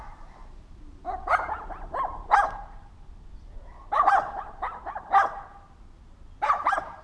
La Barriada B, La Cuesta, Santa Cruz de Tenerife, Spanien - perros pequeños
Little dogs doing their protecting dialog.